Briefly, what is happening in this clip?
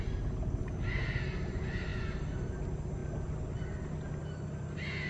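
Wild bird giving short calls, repeated in two groups.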